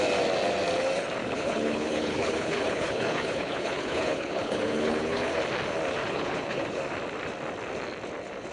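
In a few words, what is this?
dirt bike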